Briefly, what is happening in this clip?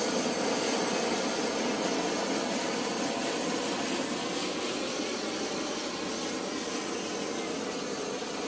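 Handheld canister-mounted gas torch flame burning with a steady rushing hiss, held on a motorcycle exhaust header pipe to heat it until the metal turns blue.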